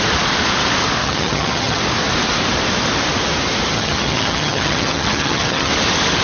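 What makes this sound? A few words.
hot spring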